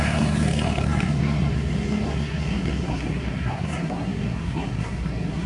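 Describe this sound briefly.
Outdoor crowd and engine noise: voices talking in the background over a steady low engine hum.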